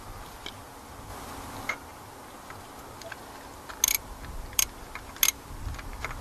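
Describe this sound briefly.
Small socket ratchet clicking in short, irregular strokes while tightening the small screws of a plastic camshaft position sensor.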